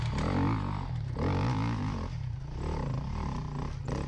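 Enduro dirt bike engine revving up and down in repeated bursts as it climbs a steep rocky hill under load.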